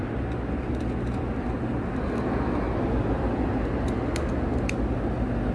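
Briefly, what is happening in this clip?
Steady low rumble of background noise with a few faint sharp clicks.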